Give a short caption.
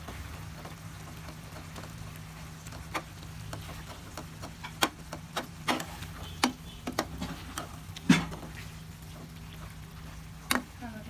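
A slotted metal spatula stirring potato and tuna curry in a metal pan, with sharp clicks and scrapes against the pan.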